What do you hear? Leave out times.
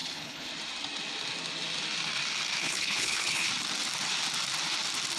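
N gauge model train running round the layout: a small motor whine over the noise of wheels on the track.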